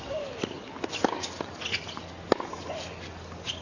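Tennis rally on a hard court: sharp pops of racquets striking the ball, the louder hits about every second and a quarter with softer knocks between them.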